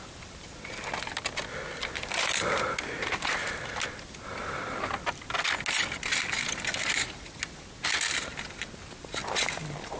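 Irregular crunching footsteps on packed snow, with rustling as the camera and model plane are carried.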